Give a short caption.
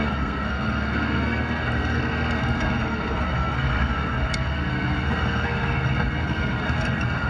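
Motorcycle engine running steadily at low revs while the bike is ridden, with slight changes in pitch but no hard revving.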